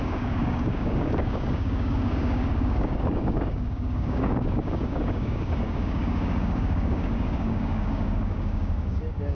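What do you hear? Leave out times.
A tuk tuk's small engine running steadily as it drives along city streets, with wind buffeting the microphone in the open cab.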